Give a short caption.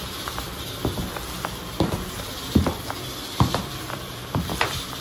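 Footsteps of Casadei Blade stiletto pumps with thin metal heels, each heel strike a sharp click on a wooden floor, at a walking pace.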